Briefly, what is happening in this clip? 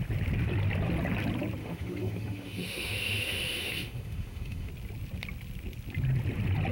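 Scuba diver breathing through a regulator underwater: a hissing inhale.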